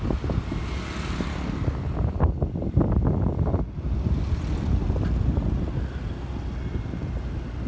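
Wind rumbling on the microphone while riding along a road, with traffic noise mixed in. A few brief knocks come about two and a half seconds in.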